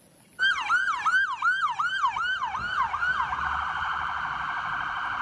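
Police car siren starting just under half a second in with a repeated yelping wail, about two or three sweeps a second. A little past halfway it switches to a much faster warble and holds there.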